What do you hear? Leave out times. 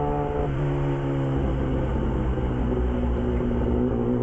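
Kawasaki ZX-10R's inline-four engine through an SC Project CRT aftermarket exhaust, under way on the road.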